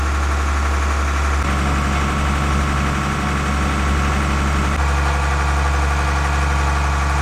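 Defever 43 trawler's port diesel engine running steadily at low throttle, a deep even drone heard from inside the wheelhouse while under way. Its tone shifts slightly about one and a half seconds in and again past halfway.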